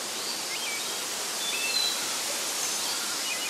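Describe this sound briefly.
Woodland ambience: a steady background hiss with small birds chirping and whistling here and there, short rising and falling notes scattered throughout.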